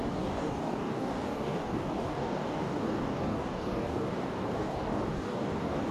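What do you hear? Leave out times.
Pacific Ocean surf breaking and washing up a sandy beach: a steady, even rushing noise with no single wave standing out.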